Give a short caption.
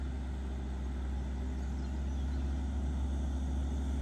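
Land Rover Discovery's engine running as it wades through deep floodwater, growing steadily louder as it approaches.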